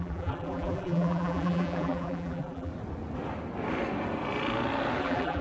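Cars driving past on a city street: engine noise and tyre rumble, getting louder about three and a half seconds in.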